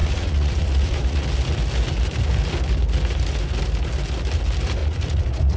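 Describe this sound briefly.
Heavy rain beating on a car's roof and windshield, heard from inside the cabin, over the low rumble of the car driving on a wet road.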